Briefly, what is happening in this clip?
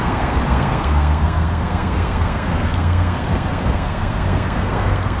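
Steady city street traffic.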